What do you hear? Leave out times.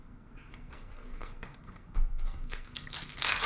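Foil trading-card pack wrappers crinkling as they are handled, in two loud bursts.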